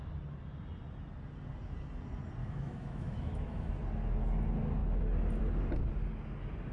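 Low rumbling handling noise on the recording device as the person climbing out of the car's back seat moves it about. The noise swells midway, with a single sharp knock about five and a half seconds in.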